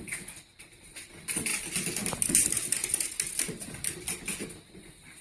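A small pet's claws skittering and pattering in quick, irregular clicks on a parquet floor as it scampers around. The scrambling is densest in the middle and dies away near the end.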